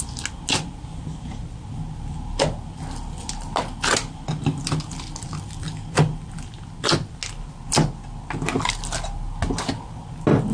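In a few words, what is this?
slime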